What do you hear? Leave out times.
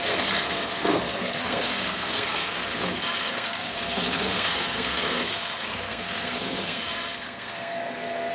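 Shark vacuum cleaner running over carpet: a steady motor whine under dense hiss, with constant crackling and rattling as crunchy debris is sucked up.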